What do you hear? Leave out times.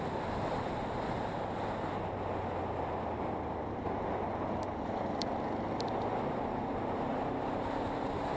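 Kawasaki KLE motorcycle running steadily on a gravel track, its engine partly buried under heavy wind noise on the camera microphone.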